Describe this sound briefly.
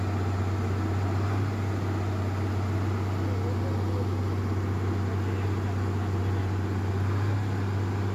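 Diesel engine of a heavily loaded ten-wheeler truck, struggling as it crawls past close by: a loud, steady deep drone.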